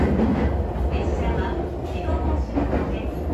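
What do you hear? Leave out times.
Interior noise of a moving JR E129-series electric commuter train.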